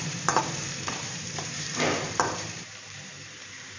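Metal slotted spatula scraping and clinking against a stainless steel kadai while chopped ginger, garlic and green chillies sizzle in oil. The stirring stops about three seconds in, leaving a fainter sizzle.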